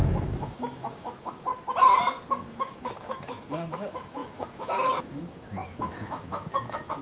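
Chickens clucking in short, irregular calls, with louder calls about two seconds and five seconds in. A low rumble dies away in the first second.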